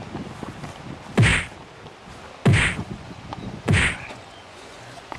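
Three loud whacking blows, evenly spaced about a second and a quarter apart, from staged punches in a mock fight.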